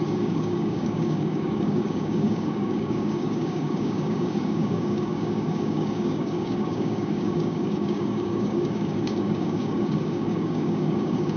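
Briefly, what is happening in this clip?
Steady, even stovetop cooking noise from stir-frying fried rice in a nonstick pan, with a couple of faint spatula clicks.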